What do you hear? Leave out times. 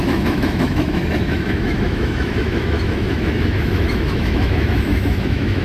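A freight train's cars rolling past on the rails, making a loud, steady noise of steel wheels on track that does not change.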